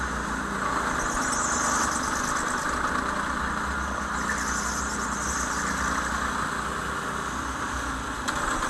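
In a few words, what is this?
kart engine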